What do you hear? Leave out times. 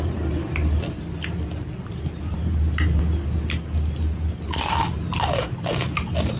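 Crisp fried grasshoppers crackling lightly a few times as fingers pick through them on a plate.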